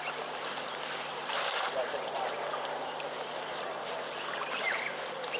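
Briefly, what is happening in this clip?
Birds calling around a waterhole: many short scattered calls.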